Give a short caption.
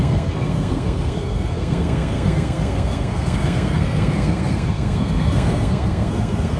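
Freight train of autorack cars rolling past, a steady low rumble of wheels on rail.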